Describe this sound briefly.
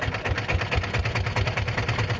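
Small fishing boat's engine running with rapid, even firing pulses.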